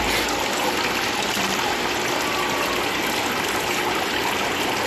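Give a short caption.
Steady trickle of water running into an aquaponics fish tank.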